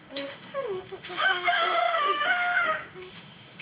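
A rooster crowing once: a few short gliding notes lead into one long, loud held call of nearly two seconds that ends about three seconds in.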